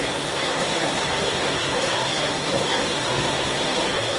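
Steady whirring rush of electric fans blowing air onto a burning wood fire.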